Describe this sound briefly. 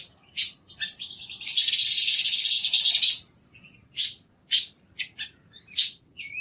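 Silver-eared mesia (panca warna) singing.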